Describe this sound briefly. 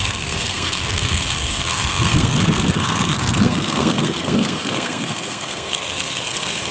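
Plarail Shimajiro Express toy train running on plastic track.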